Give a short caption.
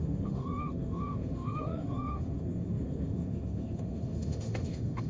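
Animal calls: short arched calls repeated in runs of three or four.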